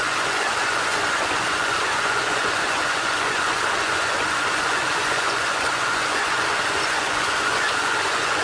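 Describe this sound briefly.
Construction machinery running at a concrete pour, from a trailer concrete pump and a drum mixer working wet concrete.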